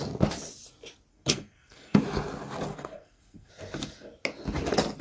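Cardboard jigsaw puzzle pieces being picked up, shuffled and set down on a table: scattered light taps and clicks with soft rustling between them.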